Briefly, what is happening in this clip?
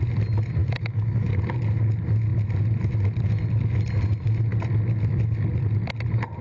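Loud, steady low rumble of a mountain bike ride picked up by a camera microphone carried on the bike or rider, with a few sharp knocks along the way.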